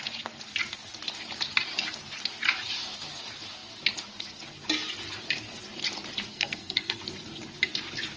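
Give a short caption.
Beef meatballs deep-frying in hot oil in a wok, the oil crackling and popping steadily.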